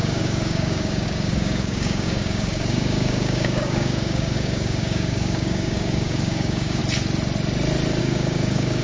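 Motor scooter engines running steadily at low road speed, a steady engine hum over a hiss of wind and road noise.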